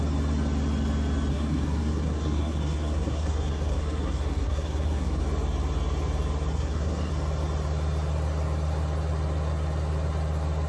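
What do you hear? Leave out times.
Kubota BX2380 tractor's three-cylinder diesel engine running steadily under load, driving the front-mounted BX2816 snowblower as it throws snow.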